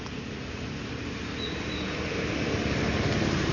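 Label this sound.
engine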